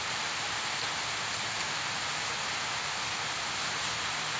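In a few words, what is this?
hiss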